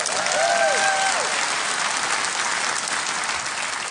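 Audience applauding steadily, with a few brief calls from the crowd in the first second and a half.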